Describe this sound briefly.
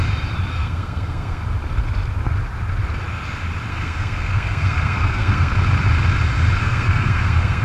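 Airflow of a paraglider in flight rushing and buffeting over the camera microphone.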